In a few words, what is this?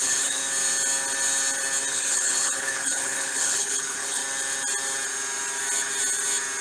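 wood lathe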